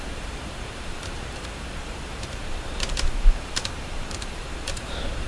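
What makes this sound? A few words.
computer keyboard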